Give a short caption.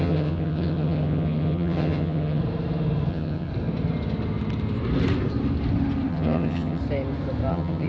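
Bus engine and running gear heard from inside the cabin while the bus drives, a steady low rumble and hum.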